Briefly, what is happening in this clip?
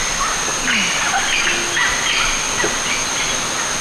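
Rainforest ambience: a steady high-pitched insect drone.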